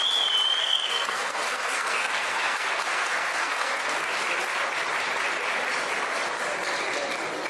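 An audience applauding, a dense, steady clapping. A brief high tone sounds over it in the first second or so.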